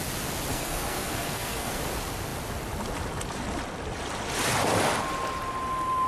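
Ocean surf washing steadily, swelling into a louder wave about four and a half seconds in. Just after it a single steady high tone begins and holds.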